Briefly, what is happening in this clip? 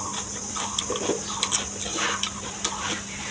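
A person chewing a mouthful of raw cucumber: faint, scattered crunching clicks over a steady high-pitched hiss.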